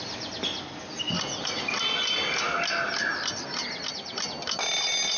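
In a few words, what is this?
alarm clock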